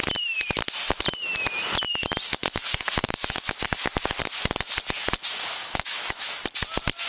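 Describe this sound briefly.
Consumer crackling firework fountain spraying a dense, rapid stream of small sharp pops.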